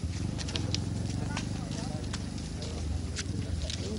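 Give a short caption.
A burning truck: a low steady rumble with scattered sharp crackles and pops.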